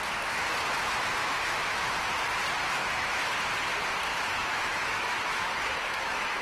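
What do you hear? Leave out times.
Theatre audience applauding: dense, steady clapping that holds at full strength throughout.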